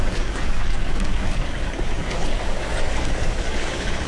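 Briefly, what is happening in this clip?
Mitsubishi L200 pickup's engine working hard as it tows an off-road caravan up a grassy slope.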